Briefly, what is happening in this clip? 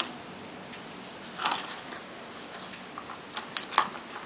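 Irregular light plastic clicks and taps as a cat's paw bats a ball around inside a plastic circular track toy, the ball knocking against the track.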